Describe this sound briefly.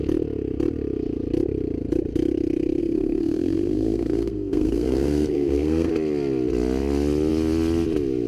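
Dirt bike engine running while riding, with some clatter.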